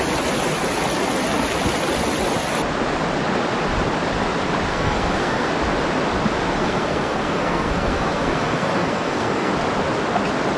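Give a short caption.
Fast-flowing mountain river running high with snowmelt, rushing steadily over rocks and riffles.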